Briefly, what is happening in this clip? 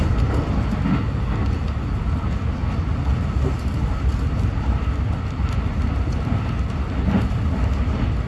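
Inside a JR Shinkaisoku electric train running on the line, with a steady low rumble of wheels on rail.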